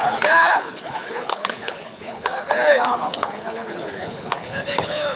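Sharp, irregular claps and slaps during a kabaddi raid, several a second at times, with short shouted calls from players in between.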